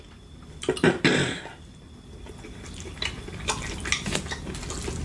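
Eating utensil clinking and scraping against a food bowl: a cluster of sharp clicks about half a second in, then scattered clicks over a low rustle in the second half.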